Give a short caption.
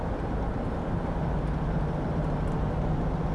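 Inside the cab of a 1997 Chevrolet S-10 Blazer driving at a steady pace: the 4.3-litre V6 drones evenly under road and tyre noise.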